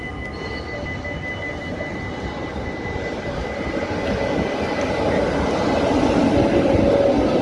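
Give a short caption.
GVB articulated tram approaching and passing close by, its wheels rumbling on the rails and growing steadily louder.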